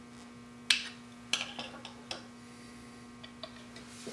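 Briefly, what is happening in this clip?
Light metal clicks and knocks as a chisel clamped in a honing jig is handled and set down on a diamond sharpening stone.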